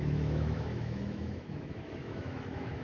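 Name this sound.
vehicle engine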